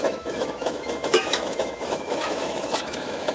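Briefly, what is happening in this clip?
MSR DragonFly gasoline stove burning with a loud, steady, noisy rush, with a few light clinks scattered through it.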